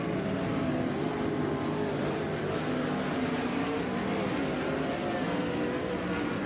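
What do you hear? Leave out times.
A field of 360 sprint cars racing, several V8 engines running hard together, their pitches rising and falling as the cars pass and throttle through the turns.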